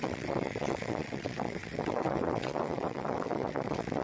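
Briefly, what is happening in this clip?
Wind buffeting a handheld camera's microphone on a beach, rising and falling in uneven gusts.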